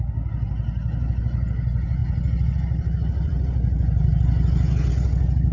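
Motorboat engine running at speed, a low drone that grows louder as the boat draws closer.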